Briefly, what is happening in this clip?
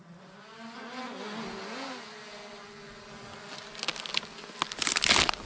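Small quadcopter drone's propellers buzzing as it lifts off.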